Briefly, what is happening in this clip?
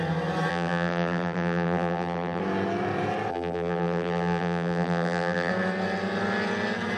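A pack of classic Mini race cars passing at racing speed, their small four-cylinder A-series engines revving hard. Several engine notes overlap, mostly rising in pitch as the cars accelerate out of the corner.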